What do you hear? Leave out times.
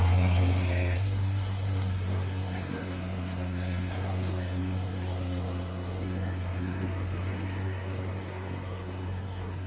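Coach bus engine labouring up a steep dirt incline.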